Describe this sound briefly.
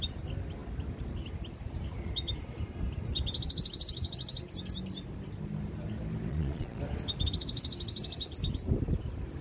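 A caged European goldfinch singing.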